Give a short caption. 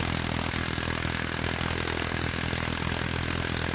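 Impact wrench hammering on the 19 mm crankshaft pulley bolt of a Honda 3.5L V6, trying to break loose a bolt torqued to about 180–185 lb-ft. It runs in three bursts.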